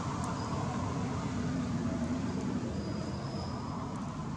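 Steady, loud low rumbling noise with no distinct events.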